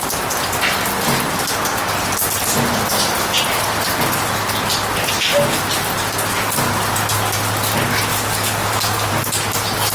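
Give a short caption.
Steady rain falling in a winter rain storm: an even hiss of rain with frequent sharp taps of individual drops landing close by.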